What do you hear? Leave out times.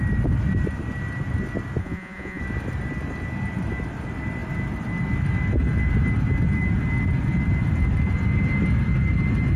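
Boeing 747-400's four General Electric CF6 turbofans at takeoff power on the runway.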